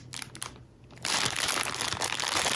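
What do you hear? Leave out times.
A clear plastic bag full of small packets of diamond-painting drills crinkling as it is handled.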